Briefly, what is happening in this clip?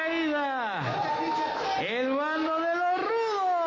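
A man's voice calling out in long, drawn-out tones that swoop up and down, ending in one long falling call; it is the announcer proclaiming the winners of the fall.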